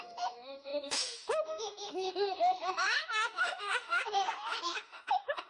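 Two sharp cracks of snap pops (paper-wrapped novelty firecrackers) bursting on concrete about a second in, the first the louder, half a second apart. A baby then laughs in quick repeated bursts for several seconds.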